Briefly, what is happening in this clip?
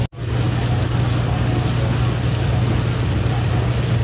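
A wooden river taxi boat's engine drones steadily under a constant rush of water and wind, heard aboard the moving boat. The sound breaks off abruptly for a moment several times.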